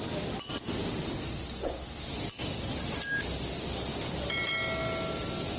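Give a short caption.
Stick welding arc burning against a galvanized steel pipe: a steady crackling hiss with brief breaks now and then.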